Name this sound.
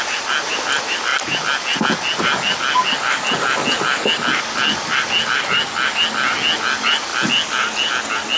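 frog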